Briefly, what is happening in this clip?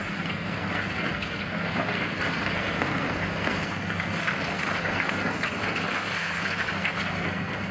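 High-reach demolition excavator's diesel engine running steadily under a constant crackle and clatter of concrete and brick breaking and falling as its jaws pull at the building.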